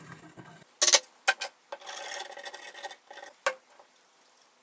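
A few sharp clicks and taps, then about a second of scratchy rubbing, from handling a glue bottle and working glue into a hole in a wooden chair-back slat.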